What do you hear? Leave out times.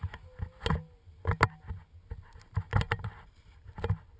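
Snowboard riding down a groomed slope: the board's edges scraping and chattering on the snow in irregular surges, with wind rushing over the microphone of a pole-held action camera.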